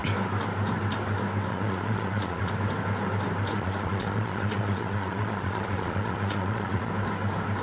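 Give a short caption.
Pencil sketching on paper, over a steady low electrical hum and a faint, regular ticking.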